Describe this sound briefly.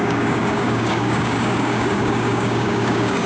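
John Deere 328 skid steer loader's 82 hp turbo diesel running hard as the machine digs and drives, its engine note dipping now and then.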